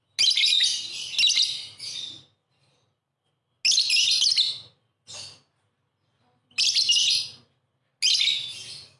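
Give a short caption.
Lovebird giving its chattering 'ngekek' call.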